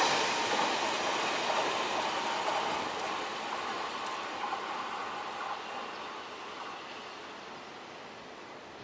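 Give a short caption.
Hanshin 8000 series electric train passing at speed. Its wheels click over rail joints as it arrives.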